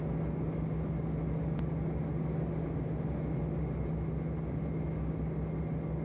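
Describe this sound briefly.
Cabin noise of a Tupolev Tu-154M airliner in flight: a loud, steady drone of its rear-mounted D-30KU turbofan engines and airflow, with a strong low hum.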